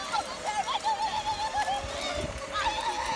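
A high-pitched voice rising and falling in a string of quick swoops, over a steady hum.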